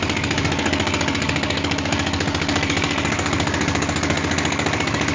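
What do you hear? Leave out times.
Fishing boat's engine running steadily, a fast even thudding that does not change.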